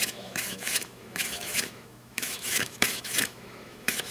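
Emery paper on a hand sanding block rubbed back and forth over the fresh weld seam of a 14-karat gold ring, smoothing it down after welding. It comes as a series of short scratchy strokes, with a pause about two seconds in.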